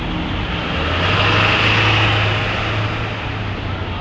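A road vehicle driving past: a low engine hum and tyre hiss swell to a peak about two seconds in, then fade away.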